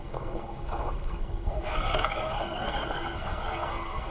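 Spinning reel cranked steadily from about two seconds in, winding in line with a small fish on it, over a low wind rumble on the microphone.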